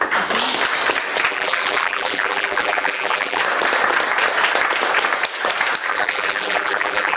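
Audience applauding: many people clapping steadily in a room, starting right at the beginning.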